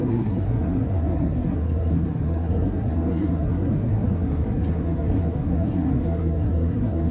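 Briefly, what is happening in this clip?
Steady cabin noise of an Airbus A320 in flight, heard inside the cabin: a constant low drone of engines and airflow with a few faint, brief ticks.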